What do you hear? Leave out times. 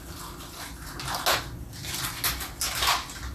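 Small plastic toy spy goggles being handled and worked open by hand.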